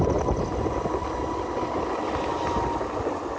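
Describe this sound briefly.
Electric vehicle on the move.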